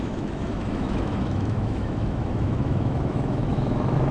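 Street traffic noise with a steady low engine hum from a motor vehicle.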